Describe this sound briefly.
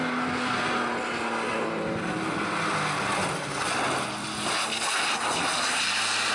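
Racing car engines revving hard as the cars pass, their pitch climbing and dropping again and again as they accelerate and lift off.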